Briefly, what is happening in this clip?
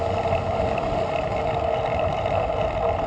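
Steady wind and road noise picked up by a camera riding on a moving bicycle, heard as a constant rumbling hiss.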